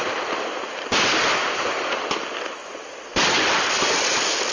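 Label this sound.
firework cake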